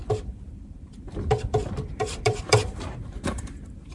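Palette knife tapping and scraping on the palette as paint is mixed: a run of short, irregular clicks with some brief ringing ones, busiest around the middle.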